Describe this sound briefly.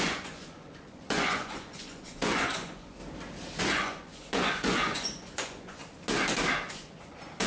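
Boxing gloves punching a hanging heavy bag.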